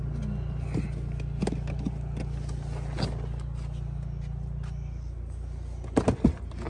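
Items being shifted around in a vehicle storage compartment: a few scattered knocks and rattles, then a cluster of louder knocks near the end as a plastic tackle box is lifted and moved. A steady low hum runs underneath.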